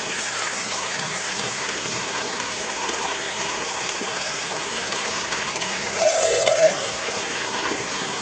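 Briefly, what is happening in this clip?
Shallow creek water trickling and running over stones in a steady rush.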